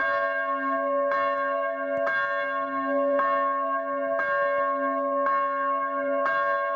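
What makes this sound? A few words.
church bell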